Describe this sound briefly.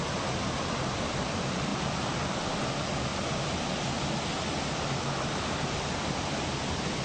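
Stream water rushing steadily as it spills over a low stone weir.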